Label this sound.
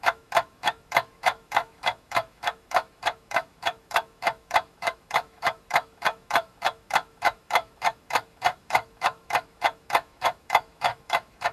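clock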